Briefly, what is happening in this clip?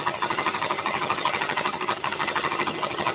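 Yamma 192F single-cylinder air-cooled diesel engine running steadily with a rapid, harsh diesel knock, exhausting through a short open elbow pipe without a muffler.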